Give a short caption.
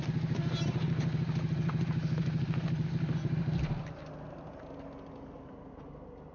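Harley-Davidson touring motorcycle's V-twin engine running with a steady pulsing beat.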